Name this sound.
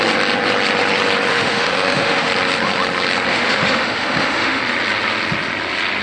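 propeller airplane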